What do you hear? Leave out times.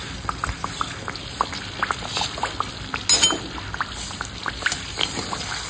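Kachoris deep-frying in hot oil in a kadai: a steady sizzle with scattered small pops and crackles.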